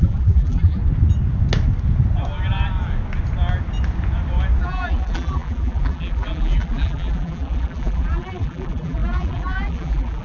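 Wind rumbling on the microphone, with distant voices calling out now and then and one sharp smack about two seconds in: a baseball pitch popping into the catcher's mitt.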